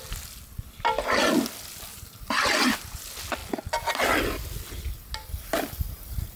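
Noodles being stirred in a cooking pot: four scraping strokes about a second and a half apart, with a few short knocks of metal between them, over a low rumble.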